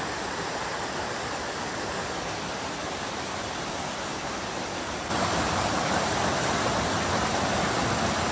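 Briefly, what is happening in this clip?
Mountain brook cascades and a waterfall rushing over rock.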